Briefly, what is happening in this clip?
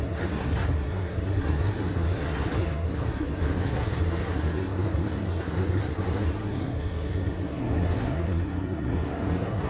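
Diesel freight train crossing a steel truss railroad bridge: a steady low rumble of locomotives and intermodal container cars rolling over the span.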